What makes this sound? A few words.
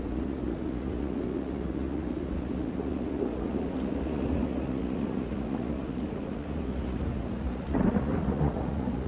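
thunderstorm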